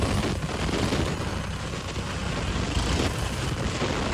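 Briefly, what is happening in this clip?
Kubota M6040SU tractor's four-cylinder diesel engine running steadily as the tractor moves across the field, a continuous rapid diesel clatter that swells and eases slightly in level.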